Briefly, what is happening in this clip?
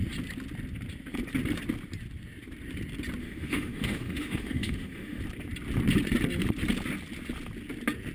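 Mountain bike descending fast over a rough, rocky dirt trail: tyres rumbling over stones and roots, with the bike clattering and rattling over the bumps.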